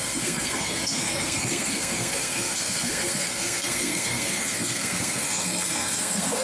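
Motor-driven stone flour mill (atta chakki) running steadily, its millstones grinding wheat grain into flour.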